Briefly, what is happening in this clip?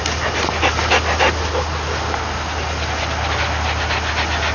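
Gordon setter panting over a steady low hum.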